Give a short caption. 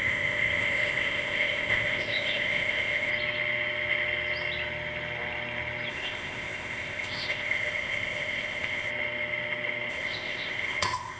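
The fan motor of a 2001 General Electric Quiet Aire air conditioner, freshly fitted with new bearings and running without its fan blades, makes a steady high-pitched whine over a hum.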